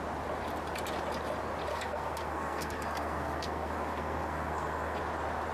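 Light, sharp ticks and taps of birds pecking and handling food at a feeder table, scattered through the first four seconds, over a steady outdoor hiss and low hum.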